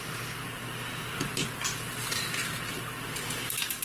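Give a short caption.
Steady low hum with scattered light clicks and rustles of hands working a knitted shawl with a darning needle and scissors while weaving in yarn ends.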